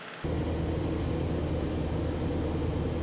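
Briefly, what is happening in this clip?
Bobcat skid-steer loader's diesel engine running, in several cut-together stretches.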